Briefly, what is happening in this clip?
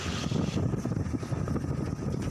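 Steady rumble of a moving vehicle's engine and road noise, heard from on board.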